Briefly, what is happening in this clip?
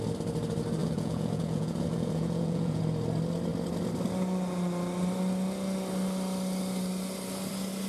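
Super/pro stock pulling tractor's turbocharged engine under full load on a pull.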